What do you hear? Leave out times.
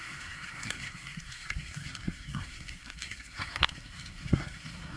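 Muffled underwater noise picked up through a camera housing on a spearfishing dive.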